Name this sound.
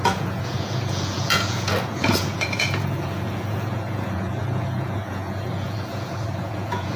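pot and spoon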